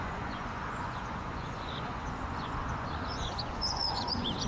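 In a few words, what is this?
bird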